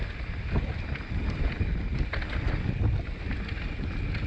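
Wind buffeting an action camera's microphone as a mountain bike rolls down a dirt forest trail, with frequent clicks and rattles from the bike over bumps.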